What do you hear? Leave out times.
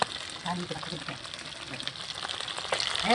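Fish pieces sizzling as they fry in hot oil in an iron kadai, a steady hiss with a few light clicks.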